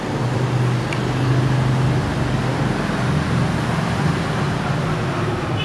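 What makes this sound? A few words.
traffic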